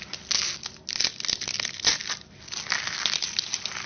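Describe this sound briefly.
Soap being crushed and crumbled.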